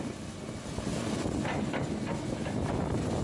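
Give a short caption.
Diesel engine of a 2006 Link-Belt 240LX long-reach excavator running steadily.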